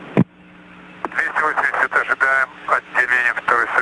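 Voice communication over a narrow-band radio loop: a click about half a second in, faint hiss and a steady low hum, then a voice speaking from about one and a half seconds in.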